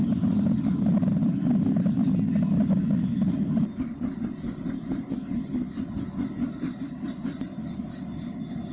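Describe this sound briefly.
Steam-hauled train running, a loud steady rumble with no clear beat.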